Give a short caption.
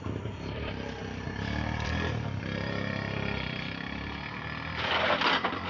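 A vehicle engine running.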